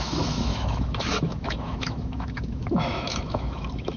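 Close-up chewing of fried chicken wings: scattered small clicks and crunches from the mouth, with no talking.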